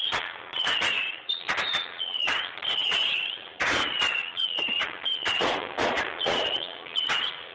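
Consumer fireworks firing in quick succession, about two sharp bangs a second, each trailed by a short high whistle.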